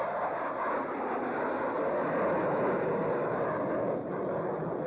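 F-16 Fighting Falcon fighter jet flying past, its single jet engine making a loud, steady rushing noise that eases slightly about four seconds in.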